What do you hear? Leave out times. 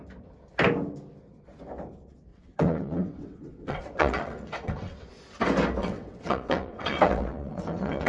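Scraping and knocking inside a sauna stove's flue opening as soot is cleaned out by hand, among the stove stones.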